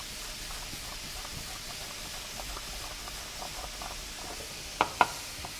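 Carrot being julienned on a handheld plastic mandoline slicer: faint repeated rasping strokes over a steady hiss. Two sharp clicks come about five seconds in.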